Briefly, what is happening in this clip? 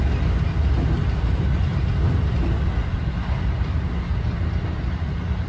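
Running sound of a JR 211 series electric train heard from inside the passenger car.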